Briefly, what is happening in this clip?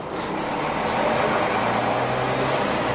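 Scania CN94UA OmniCity city bus heard from inside the passenger cabin.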